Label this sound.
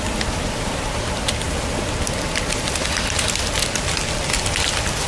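leaf litter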